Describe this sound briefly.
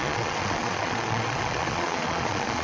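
Steady hum of a vehicle engine idling, with no change in speed.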